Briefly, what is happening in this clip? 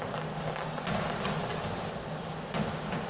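Distant fireworks bursting.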